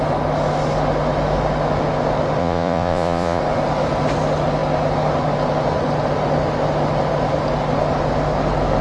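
Steady background hiss with a faint low, even hum: room tone picked up by the recording microphone.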